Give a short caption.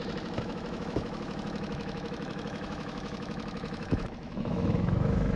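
Small outboard motor on a solo skiff, running steadily under way.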